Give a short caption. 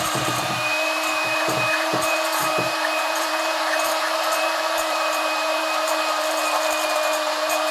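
Electric kitchen mixer running steadily, beating butter-and-sugar batter for cupcakes.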